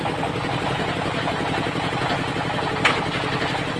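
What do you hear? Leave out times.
Single-cylinder diesel engine running steadily, driving a circular saw table.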